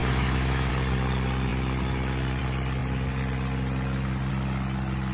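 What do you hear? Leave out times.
Two diesel tractor engines, a Swaraj and a John Deere, running hard under full load in a tractor tug of war.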